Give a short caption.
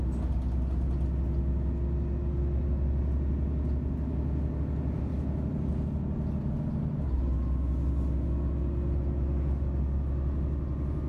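Mercedes-Benz O530 Citaro bus's OM457hLA straight-six turbo diesel, heard from inside the cabin while the bus drives. The engine note rises under acceleration and steps down several times as the ZF Ecomat automatic gearbox changes gear.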